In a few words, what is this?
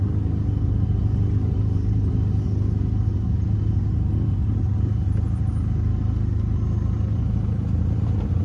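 motorcycle engine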